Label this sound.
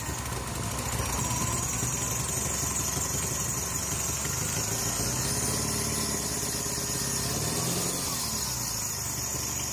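car engine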